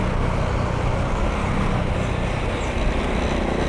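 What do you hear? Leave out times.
Honda Vario 150 scooter being ridden along a road: a steady mix of engine and road noise, with wind on the camera microphone.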